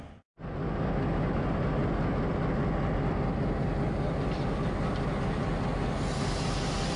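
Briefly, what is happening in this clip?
Sri Lanka Railways Class S12 diesel multiple unit running past at close range beside a Class M6 diesel locomotive.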